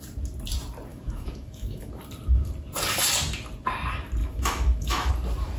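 Wet, squelching eating sounds: fingers scooping slimy okra soup and amala, and mouths chewing, in several short bursts.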